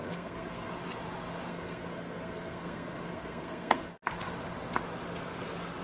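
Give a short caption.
Steady background hiss and low hum, with faint taps of a chef's knife slicing portobello mushroom on a cutting board.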